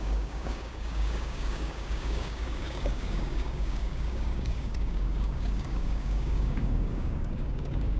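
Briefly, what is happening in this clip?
Sea washing against the rocks.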